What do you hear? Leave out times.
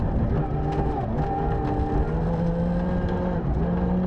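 Rally car engine heard from inside the cockpit, pulling hard at high revs.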